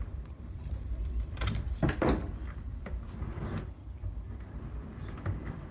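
Hand pruners snipping through a branch of a succulent dwarf jade, one sharp click about two seconds in, followed by a few fainter clicks.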